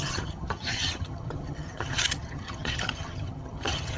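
Fingers tearing at fry bread on a paper plate: scattered soft rustles, scrapes and small clicks.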